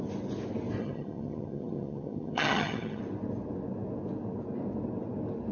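A single sharp knock about two and a half seconds in, fading quickly, over steady low background noise.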